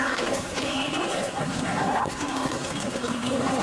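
Background voices of many people at a distance, chatting and calling out over one another, with scattered faint clicks.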